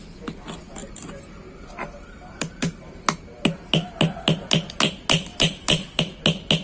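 Small steel hammer tapping rivets to fasten a new oversize lining onto a drum brake shoe: a few light taps, then from about two and a half seconds in a steady run of sharp metallic strikes, about four a second, with a slight ring.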